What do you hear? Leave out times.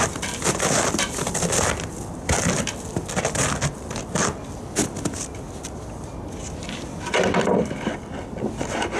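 Irregular knocks, scrapes and rustling from a small table being set up and handled.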